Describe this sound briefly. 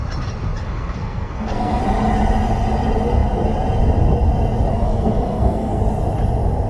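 Ffestiniog Railway narrow-gauge carriages rolling past close by, with a few sharp clicks from the wheels over the rail joints.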